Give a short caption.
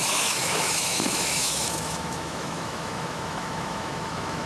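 Fire hose spraying water onto a burning car.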